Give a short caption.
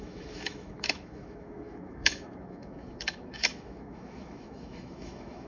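Several short, sharp clicks and knocks.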